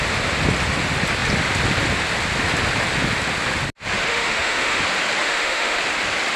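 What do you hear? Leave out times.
Steady hiss of heavy rain falling.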